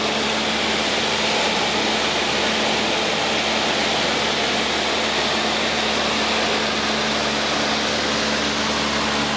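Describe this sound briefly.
Cessna 152's four-cylinder Lycoming engine and propeller running steadily in flight, heard from inside the cabin as a low drone under an even hiss.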